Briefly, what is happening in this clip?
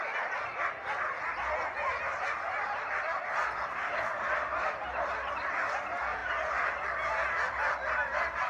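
Many harnessed sled dogs yelping and barking at once in a continuous, overlapping chorus. This is the excited din of teams straining to run at a race start.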